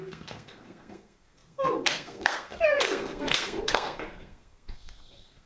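A group improvising sounds on cue with voices, claps and taps. After a quiet start, a loud cluster of sliding vocal noises and sharp claps comes about one and a half seconds in and lasts about two seconds, then thins to a few scattered sounds.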